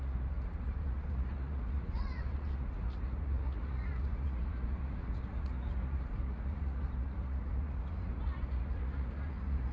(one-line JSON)
{"title": "the Bund, Shanghai - environmental sounds", "date": "2013-12-02 12:03:00", "description": "sound of the Boat traveling through, Many tourists, In the back of the clock tower chimes, Binaural recordings, Zoom H6+ Soundman OKM II", "latitude": "31.24", "longitude": "121.49", "timezone": "Asia/Shanghai"}